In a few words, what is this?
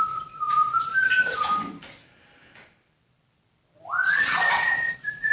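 whistling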